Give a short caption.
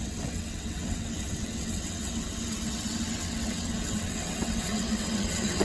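BR Standard Class 9F steam locomotive 92214 'City of Leicester' drawing its train in along the platform, growing steadily louder as it approaches, over a steady low hum.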